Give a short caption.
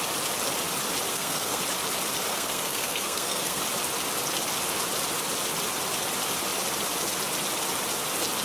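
Steady continuous rain falling on hard surfaces: an even, unbroken hiss of drops that holds at one level.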